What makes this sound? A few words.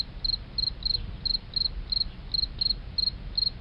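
cricket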